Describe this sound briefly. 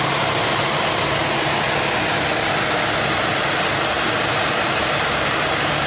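Rolls-Royce Trent 1000 turbofan on a Boeing 787 running during a ground engine test: a loud, steady rush of jet noise with high whining tones.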